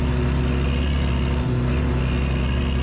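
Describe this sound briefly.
Fendt 930 Vario TMS tractor's six-cylinder diesel working steadily at load while pulling a silage trailer, with a high turbo whistle over the engine note.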